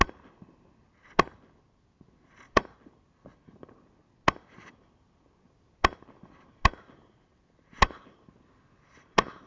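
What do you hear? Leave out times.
Fireworks mortar battery firing shot after shot from close by.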